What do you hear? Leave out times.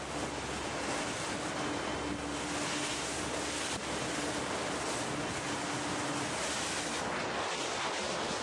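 Wind buffeting the microphone over the rush of the sea from a sportfishing boat under way in 4 to 5 foot seas, with a steady engine hum underneath.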